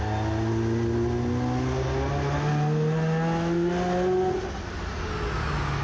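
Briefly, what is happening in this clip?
Race car engine, the 1979 Mazda RX-7's rotary, accelerating hard through the gears.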